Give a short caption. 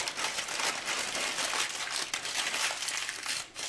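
Baking parchment paper crinkling and crumpling as it is folded and twisted by hand to seal a fish papillote, a continuous rustle of crackles.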